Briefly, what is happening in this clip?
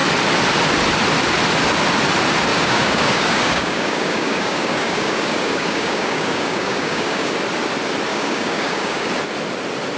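Waterfall rushing: a steady, dense rush of whitewater cascading over rock ledges.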